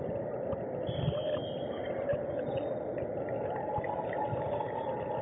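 Steady background din of a large indoor volleyball hall: many distant voices of players and spectators blended into one murmur, with a few faint knocks.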